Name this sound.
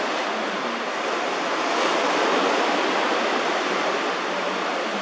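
wind and water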